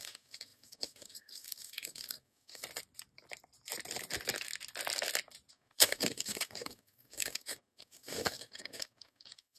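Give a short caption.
Clear plastic sleeve crinkling and tearing in the hands as a pen is unwrapped, in irregular rustling bursts.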